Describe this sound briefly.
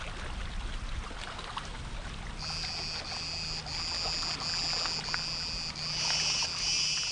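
The low, steady hum of a boat engine out on the sea.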